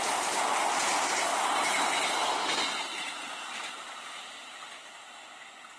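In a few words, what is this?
train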